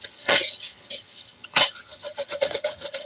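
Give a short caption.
A teflon rod rubbed and pressed against the inside of a thin sheet-metal phonograph horn, working out its dents: faint, quick scraping strokes with three sharper clicks spread through.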